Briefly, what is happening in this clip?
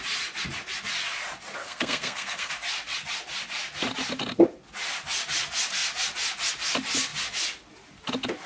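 A microfiber cloth with a mesh scouring side is rubbed hard back and forth over a laminate panel in quick, scratchy strokes, scrubbing off a sticky grease film that the spray has softened.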